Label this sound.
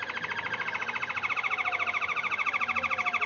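canary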